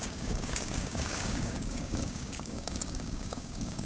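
Wind buffeting the microphone with a heavy, uneven rumble. Behind it, an egg fries in oil in a pan, sizzling with many small crackles.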